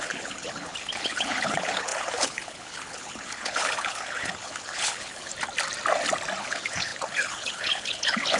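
Canoe paddles dipping into and pulling through calm water, with small splashes and water trickling off the blades.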